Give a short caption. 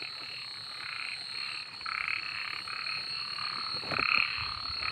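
A chorus of frogs croaking, many short calls repeated rapidly and overlapping, over a steady high-pitched ringing.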